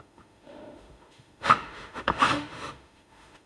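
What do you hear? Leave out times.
Hard plastic casings of a Bosch 24V battery pack and its charger being handled on a wooden bench: scattered clicks and knocks, with the pack scraping as it is slid onto the charger.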